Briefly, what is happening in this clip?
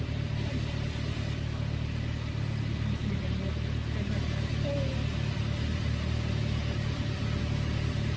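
A vehicle engine running steadily and loudly.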